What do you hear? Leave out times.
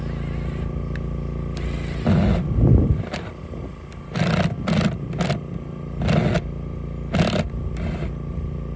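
Cordless drill/driver driving screws into a plastic septic-tank riser lid in several short bursts. An engine drones steadily underneath throughout.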